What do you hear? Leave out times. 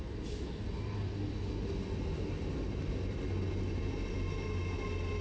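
LNER Azuma high-speed train running in along a station platform.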